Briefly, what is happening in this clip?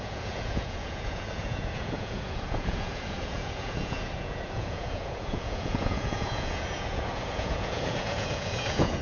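Intermodal freight train of trailers on flatcars rolling past, steel wheels rumbling and clacking over the rail joints with faint high squeals from the wheels.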